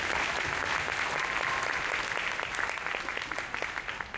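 Audience applauding, a dense patter of claps that dies away toward the end.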